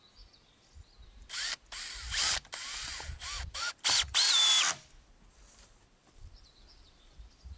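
Cordless drill run in a series of short trigger bursts into the end of a wooden log stake, the motor speeding up and slowing down with each burst. The last burst, about three and a half seconds in, is the longest and loudest.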